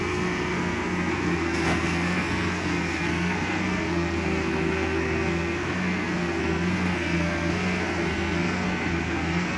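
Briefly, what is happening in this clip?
Heavy diesel engines running steadily.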